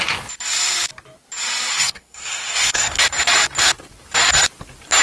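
Cordless drill with a quarter-inch bit boring holes through a plastic project box. There are several short spells of high motor whine with the rasp of the bit cutting plastic, broken by sudden silent gaps.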